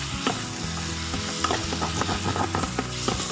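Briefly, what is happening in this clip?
Mee sua noodles stir-frying in a hot oiled pan: a steady sizzle, with scattered sharp clicks and scrapes as a wooden spatula tosses them against the pan.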